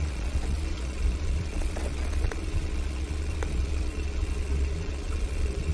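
A motor vehicle engine idling steadily: a low rumble with an even hum over it.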